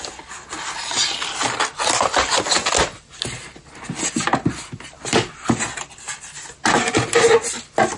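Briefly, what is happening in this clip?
Unboxing handling noise: cardboard box parts and a paper insert rustling and scraping under the hands, with scattered sharp clicks and knocks.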